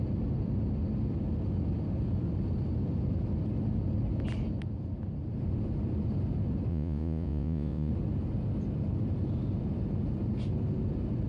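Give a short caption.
Steady cabin noise of an Airbus A320neo in descent, heard from a window seat beside the engine: a constant drone of engine and rushing air.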